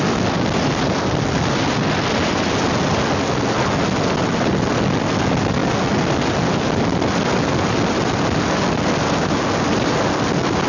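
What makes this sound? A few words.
wind noise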